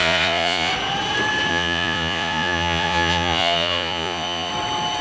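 Construction manlift hoist whining as it runs: the motor's pitch rises as the cage speeds up, holds steady, then drops about four seconds in as it slows, over a rumble of rattling machinery.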